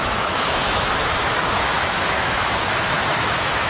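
Shiraito Falls, a wide curtain of many thin streams of spring water seeping from between layers of rock and falling into a shallow pool, making a steady, even noise of falling water.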